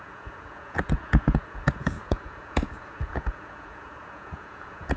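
Light, scattered clicks of a computer keyboard, several close together in the first half and a few more near the end, over faint room hiss.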